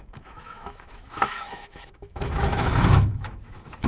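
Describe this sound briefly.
Keys jangling and clicking in the lock of a hard-shell rooftop cargo box.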